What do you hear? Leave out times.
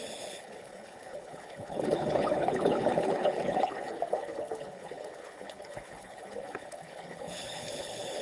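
Scuba diver breathing through a regulator underwater, about four breaths. A short high hiss on each inhale alternates with a longer gurgling rush of exhaled bubbles.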